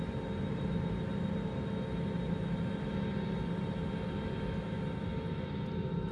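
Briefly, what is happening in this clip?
Airbus A320-200's jet engines running at low taxi power, heard inside the cabin: a steady hum with a few constant whining tones.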